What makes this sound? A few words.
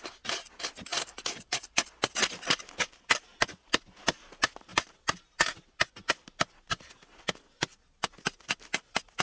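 hand tool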